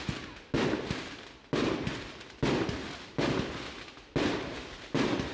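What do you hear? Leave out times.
Fireworks going off in quick succession.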